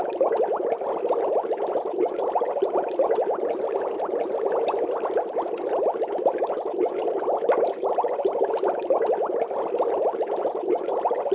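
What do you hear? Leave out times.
Steady water bubbling, a dense, even stream of small bubbles popping that does not change.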